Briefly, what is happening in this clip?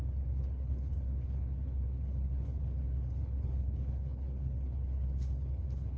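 Semi-truck's diesel engine and road noise heard from inside the cab while cruising on the highway: a steady, deep drone.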